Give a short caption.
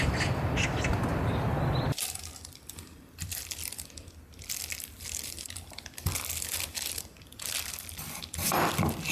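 Hot chicken broth ladled out of a cast-iron cauldron into bowls: pouring and dripping liquid with clinks and knocks of the ladle and bowls over a steady low hum.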